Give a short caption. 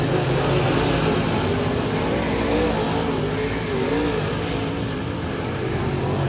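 Several dirt-track race cars' engines running together around the oval, a continuous layered engine sound whose pitch keeps rising and falling as the cars accelerate and lift.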